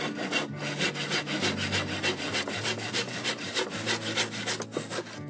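Handsaw cutting through a small block of wood in rapid, even back-and-forth strokes, stopping shortly before the end.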